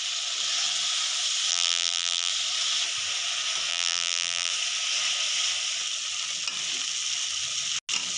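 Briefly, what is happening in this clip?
Onion paste and turmeric frying in hot oil in a black iron kadai, a loud steady sizzle.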